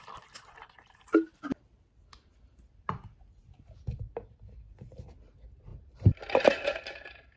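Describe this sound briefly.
Water poured from a glass bottle into a steel tumbler over a tea bag.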